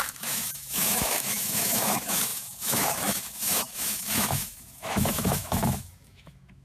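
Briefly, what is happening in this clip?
A rubber boot stomping on dried mustard plants in a plastic bin, the brittle stems and seed pods crunching and crackling with each tread as the seed is threshed out.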